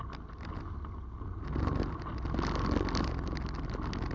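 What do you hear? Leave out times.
Off-road vehicle engine running steadily as it drives along a wet, rough trail, with frequent knocks and scrapes over the bumps.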